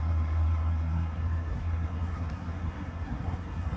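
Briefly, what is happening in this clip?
Road traffic.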